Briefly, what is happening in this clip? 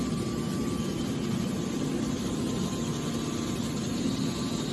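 Hydraulic scrap metal baler's power unit running with a steady hum and a higher whine.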